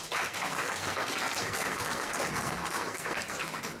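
Audience applauding, a dense patter of many hands clapping that begins to thin out near the end.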